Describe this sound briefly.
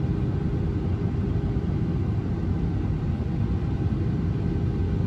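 Cabin noise inside an Airbus A319-100 in flight: the steady roar of the engines and rushing air, with two constant humming tones running through it.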